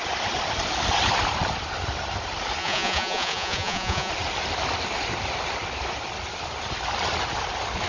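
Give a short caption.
Lake Superior surf: small choppy waves breaking and washing up on a sandy beach.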